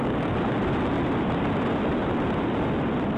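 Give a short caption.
Loud, steady drone of a small aircraft in flight, its engine and propeller mixed with rushing air, heard from a camera mounted on the wing.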